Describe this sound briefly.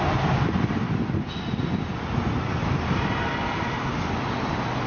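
Steady road traffic noise.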